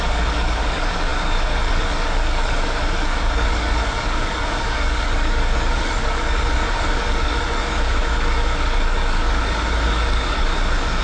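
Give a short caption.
A steady, deep rumbling drone with many sustained tones layered above it, unchanging throughout: a low, vehicle-like ambient soundtrack of the sort a metro train makes, laid over slow-motion footage.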